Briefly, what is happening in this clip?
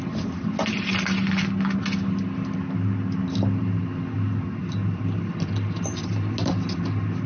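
Scattered light clicks and taps of hands handling small paper image cut-outs, a small glass bowl and a sheet of printed images.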